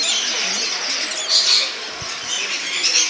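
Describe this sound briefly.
Rainbow lorikeets calling.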